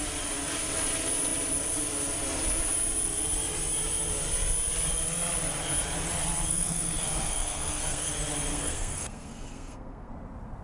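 DJI S900 hexacopter's rotors running with a steady hum and high whine as it comes down and lands, then cutting off about eight and a half seconds in as the motors stop.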